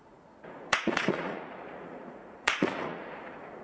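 Sharp blasts echoing across a valley: a quick run of about three a second in, then two more near three seconds in, each trailing off in a long reverberating rumble.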